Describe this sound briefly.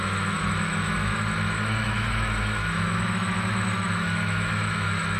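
Quadcopter's electric motors and propellers running, heard through a GoPro mounted directly on the frame. It is a steady, loud multi-tone whine whose pitch drifts up and down as the throttle changes.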